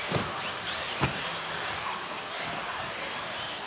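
A pack of electric 1/10-scale 2wd RC buggies racing, with high motor whines rising and falling over a steady hiss. Two sharp knocks come about half a second and a second and a quarter in.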